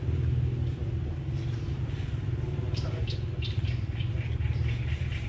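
A steady low engine rumble, like a motor vehicle running close by. In the second half, a run of short high chirps or squeaks comes in over it.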